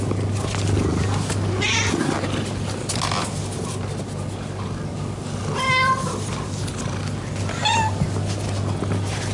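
Domestic cat meows: a faint short call about two seconds in, a clear meow a little past halfway, and a shorter, higher one near the end.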